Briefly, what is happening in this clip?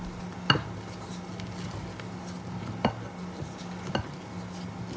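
Rubber spatula folding a thick, creamy pudding mixture in a glass mixing bowl: quiet soft stirring.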